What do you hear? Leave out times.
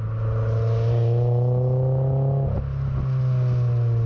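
Toyota GR86's naturally aspirated 2.4-litre flat-four heard from inside the cabin, pulling hard through the gears: the engine note climbs under acceleration, drops sharply at each upshift, and eases down when the driver lifts off.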